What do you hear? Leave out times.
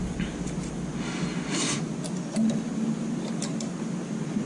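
Steel feeler gauge blades clicking and jingling against each other and against the camshaft as a blade is worked into the gap between a cam lobe and a lifter bucket to check valve lash. Scattered light metallic ticks.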